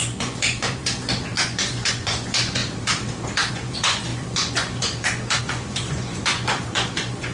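Food frying in hot oil in a pan, with irregular sharp crackles and pops several times a second.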